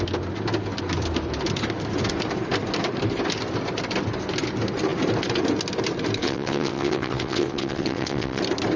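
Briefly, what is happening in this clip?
Heavy rain hitting a car's roof and windscreen, heard from inside the car as a dense, steady patter of drops.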